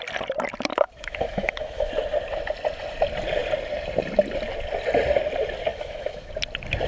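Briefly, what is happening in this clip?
Pool water splashing at the microphone.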